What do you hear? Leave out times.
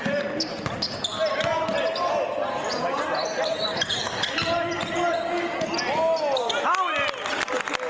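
Indoor basketball game sound: a basketball being dribbled on a hardwood court, with sneakers squeaking on the floor, under the voices and shouts of players and spectators echoing in the gym.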